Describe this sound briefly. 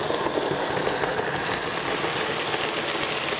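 Hornby OO-gauge Southern Schools class model steam locomotive with a tender-driven motor, running on a layout hauling coaches.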